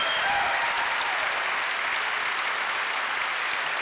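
Audience applauding: many people clapping steadily, with no break in the clapping.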